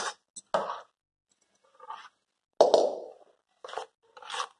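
A steel spoon stirring coarse, dry-ground pickle masala and mustard oil in a plastic tub: a handful of short, irregular scraping strokes, the loudest about three seconds in.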